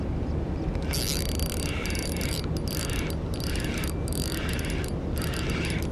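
Spinning fishing reel being cranked in short bursts with brief pauses, its rotor and gears whirring as a surface stickbait is retrieved. The winding starts about a second in, over a steady low rumble.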